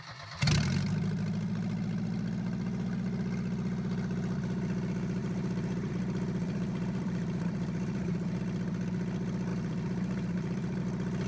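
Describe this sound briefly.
Mercedes-Benz M102.962 2.0-litre four-cylinder petrol engine cranking briefly, catching and settling into a steady idle.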